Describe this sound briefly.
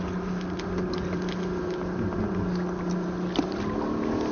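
Steady low hum of a motor aboard the boat.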